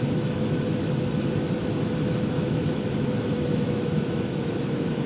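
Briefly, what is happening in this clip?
Cabin noise of a Boeing 737-700's CFM56 turbofan engines on final approach, heard from a seat beside the engine: a steady rush with a steady whine.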